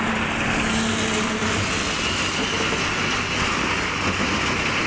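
Small engine running steadily; its hum drops away about two seconds in, leaving a steady rushing noise.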